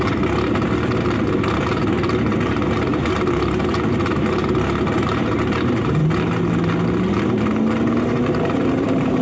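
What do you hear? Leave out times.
Race car engines running loudly at the drag strip starting line, the red C5 Corvette's among them.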